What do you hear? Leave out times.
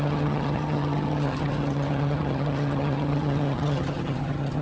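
Lancia Delta Integrale's turbocharged four-cylinder engine driven hard on a rally stage. Its note climbs and drops again and again as the car runs up through the gears and lifts off for corners.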